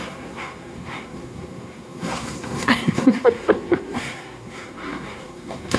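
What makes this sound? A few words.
dog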